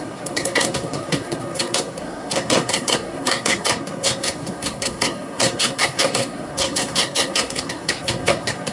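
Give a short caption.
A turning tool is taking interrupted roughing cuts on an out-of-round horse chestnut log spinning slowly between centres on a Record Power wood lathe.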